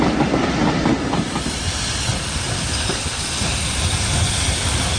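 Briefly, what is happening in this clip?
Steam locomotive hauling a passenger train approaches and passes, its exhaust and steam hiss growing louder and peaking as the engine goes by. The carriages follow, their wheels clicking over the rail joints as they roll past.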